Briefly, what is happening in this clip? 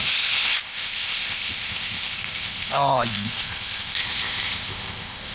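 Tilapia fillets sizzling in garlic butter on a hot steel plate over a campfire.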